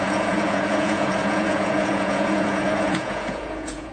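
A machine running with a steady hum of several tones, which cuts off with a click about three seconds in and then dies away; a single short click follows near the end.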